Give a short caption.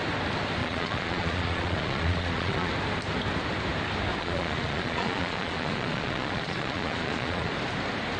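Heavy rain falling steadily, an even, unbroken hiss of countless drops.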